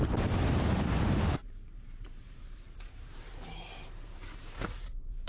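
Steady road and wind noise of a vehicle driving at highway speed, cutting off abruptly about one and a half seconds in. What follows is a much quieter car interior with a low steady hum and a few faint clicks near the end.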